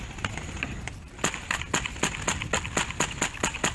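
HPA-powered airsoft rifle (Echo1 SR16 with a Wolverine SMP drop-in kit) firing a rapid string of evenly spaced shots, about four a second, starting about one and a half seconds in.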